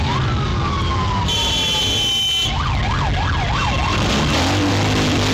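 A siren wails, rising and then falling slowly, then switches to a fast up-and-down yelp, over the running engines of a line of motorcycles riding past. A short horn blast sounds about one and a half seconds in.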